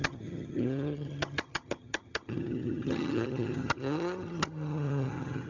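MINI hatchback fitted with an Armytrix aftermarket exhaust, revving in repeated blips: the engine note climbs and falls back several times. Sharp exhaust pops and cracks break in throughout, with a quick string of them about one to two seconds in.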